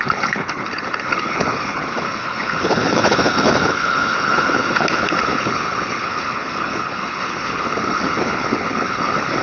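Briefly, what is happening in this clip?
Airflow buffeting the microphone of a camera mounted on a hang glider's wing during a low training flight.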